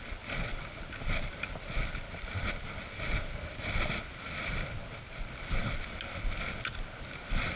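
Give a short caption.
Walking noise picked up by a hiker's body-worn camera: rhythmic thuds of footsteps and rubbing of the mount.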